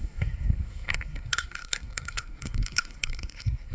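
Sharp metallic clicks and clinks from a .410 revolver shotgun's cylinder being handled by hand, with a few short ringing clinks near the middle.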